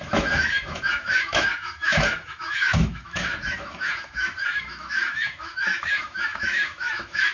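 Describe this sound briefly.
Chickens clucking steadily.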